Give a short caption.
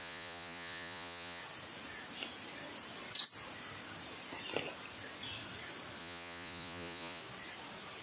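Steady high-pitched chirring of insects, with a small bird's short, sharp, high calls.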